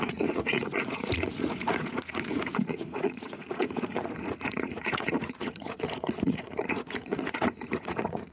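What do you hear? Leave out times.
Close-miked chewing of a big bite of grilled tomahawk steak, a steady run of small smacks and clicks from the mouth.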